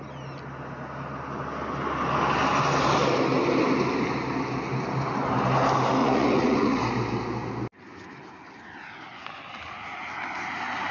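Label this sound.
truck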